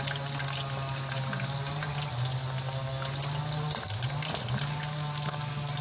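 Beef pieces frying in hot oil in a pan, sizzling with dense crackling and spattering throughout. Underneath runs a low steady hum that shifts in pitch a few times.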